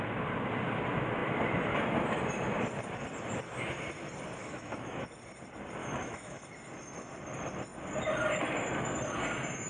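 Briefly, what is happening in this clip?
Ichibata Electric Railway's vintage DeHaNi 50-series electric railcar No. 53 rolling slowly in on the track and drawing to a stop.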